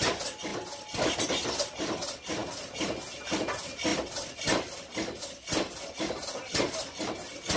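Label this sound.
stationary engine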